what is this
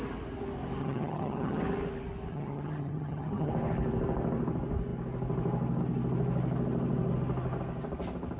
Soundscapes > Urban
Helicopter over Backyard
backyard, birds, field-recording, helicopter, summer